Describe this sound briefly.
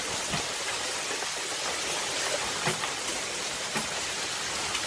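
Heavy rain mixed with hail pelting the ground, a steady dense hiss peppered with countless fine ticks of impacts.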